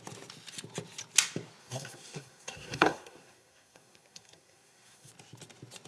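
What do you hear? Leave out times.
Irregular clicks, knocks and scrapes of hands working a plastic cooker control switch unit: copper cable cores being fed into its supply terminals and the terminal screws turned with an insulated screwdriver.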